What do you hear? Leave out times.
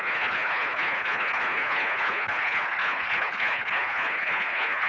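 Audience applause.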